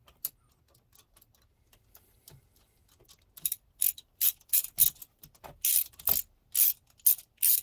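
Hand socket ratchet clicking as it runs a bolt down into an engine cap. Faint scattered clicks at first, then from about three and a half seconds in, loud quick strokes of ratchet clicks, roughly three a second.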